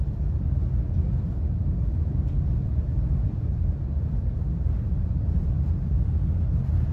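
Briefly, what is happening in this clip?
Steady low rumble inside a Caltrain Gallery bilevel passenger car travelling at speed, from the wheels and running gear on the rails.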